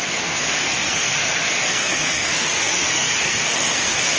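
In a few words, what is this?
waterfall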